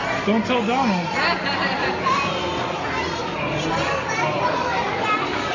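Chatter of many voices in a busy, echoing dining room, with a young child's voice rising and falling about a second in.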